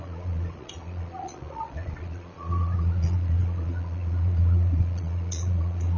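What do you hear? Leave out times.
A person eating rice and chicken curry by hand close to the microphone.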